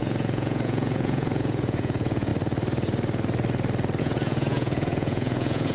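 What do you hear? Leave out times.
Small motorcycle engine running steadily as the bike rides along, heard close up from the handlebars as a loud low hum with a fast even pulse.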